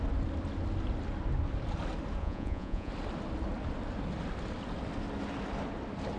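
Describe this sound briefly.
Wind buffeting the microphone over small waves washing against the shore, with a faint low steady hum from the berthed ferry.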